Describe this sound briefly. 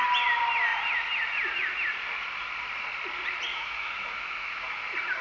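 Nature ambience of chirping animal calls.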